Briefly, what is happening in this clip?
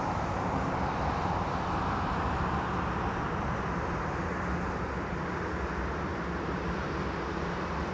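Jet engines of an Airbus A330-300 (Rolls-Royce Trent 700s) on final approach at low approach thrust, heard as a steady roar.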